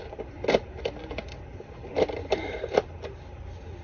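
Small plastic toy packaging being handled and opened by hand: a handful of short clicks and crackles, the clearest about a second in, just after two seconds and near three seconds.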